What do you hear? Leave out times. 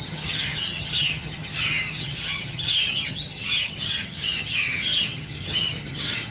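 Small caged birds, sunbirds among them, chirping busily.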